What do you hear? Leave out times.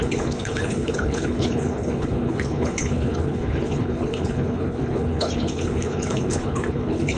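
Many small, irregular clicks and ticks over a steady low hum.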